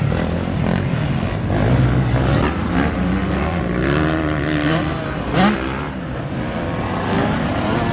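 Motocross bike engine running hard and revving, its pitch climbing and dropping over and over, with a sharp rev about two-thirds of the way through.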